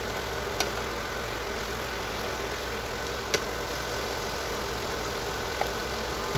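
Steady hiss of vegetables cooking in a frying pan, with a few light clicks of a wooden spatula against the pan.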